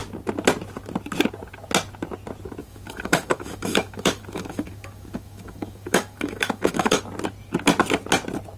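Irregular sharp plastic clicks and knocks from a Kenwood food chopper's clear bowl and lid being handled, with its lid switch button pressed and the lid tried against the safety interlock. The motor is not running.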